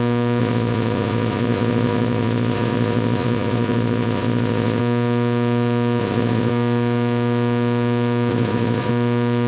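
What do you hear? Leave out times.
Steady electrical mains hum, a constant buzzing stack of tones.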